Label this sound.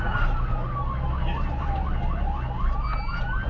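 siren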